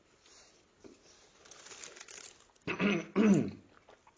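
A man eating a burrito makes two short, loud, cough-like throat sounds in quick succession about three seconds in, the second falling in pitch. They come after about a second of faint crinkling.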